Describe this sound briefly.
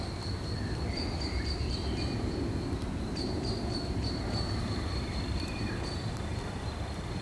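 Evening outdoor ambience.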